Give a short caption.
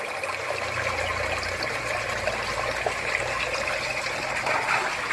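Aquaponics fish-tank water sloshing and splashing as a wire dip net is swept through it to catch red tilapia, over a steady sound of running water.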